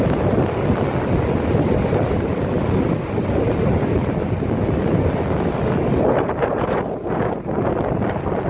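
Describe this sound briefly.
Wind buffeting the microphone over the steady wash of breaking surf, a continuous rushing noise that wavers in level.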